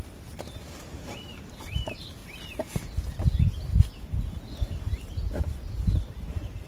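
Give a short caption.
Newborn West Siberian Laika puppies shifting about in straw bedding: faint rustling and soft thumps.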